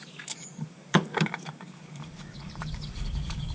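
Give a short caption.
Hands working on the ignition coil connectors of a three-cylinder petrol engine, making scattered sharp clicks and plastic knocks, with faint bird chirps in the background.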